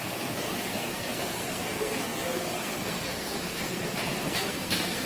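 Steady, even background hiss. A few short, crisp clicks come near the end.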